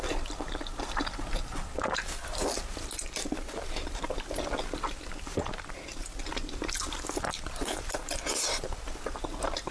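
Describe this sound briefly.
Close-miked eating sounds: a person biting and chewing gelatinous, collagen-rich braised pork, with many short, irregular wet clicks and smacks of the mouth.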